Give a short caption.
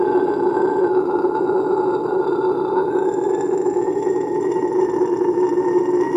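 A man's inhaled low scream, the vocal technique used in metal screaming, held in one long unbroken breath.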